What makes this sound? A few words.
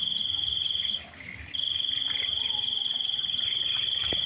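insect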